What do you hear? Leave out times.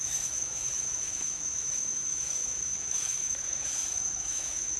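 Tropical forest insect chorus.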